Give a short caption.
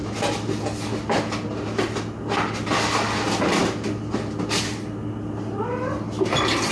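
Scattered knocks and clatter of things being handled in a kitchen.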